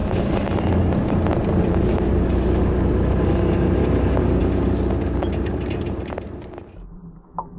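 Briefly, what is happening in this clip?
Vehicle driving, heard from inside the cabin.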